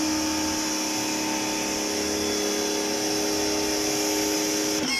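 An electric pressure washer runs with a steady motor hum under the hiss of its water spray as it soaks a motorcycle. Near the end the motor's pitch slides down briefly.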